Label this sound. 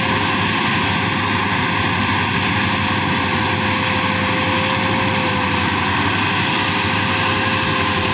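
combine harvester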